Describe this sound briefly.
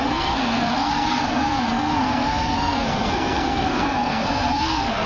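FPV quadcopter's motors and propellers whining, their pitch constantly rising and falling with the throttle, over a low rumble of wind on the microphone.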